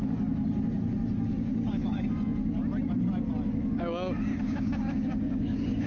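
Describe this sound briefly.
Lifted full-size pickup truck's engine running steadily at parade pace, a deep, even drone, with voices of the crowd over it.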